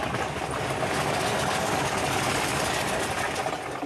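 Telehandler's diesel engine running steadily, swelling a little in the middle and fading out at the end.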